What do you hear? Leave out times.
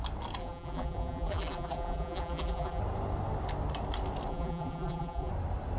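Scattered sharp clicks and knocks of hand tools and parts being handled on the top of a car engine, at irregular intervals over a steady low hum.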